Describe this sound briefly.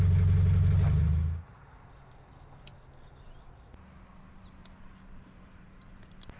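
Car tyre rolling slowly over small objects on tarmac. The car's engine runs steadily close by through most of it, with a burst of crackling and a few sharp pops as things give way under the tyre.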